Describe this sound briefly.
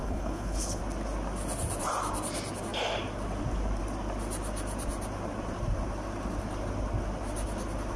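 Pencil strokes scratching on paper as a drawing is sketched. The sound is faint and continuous, with a few soft knocks.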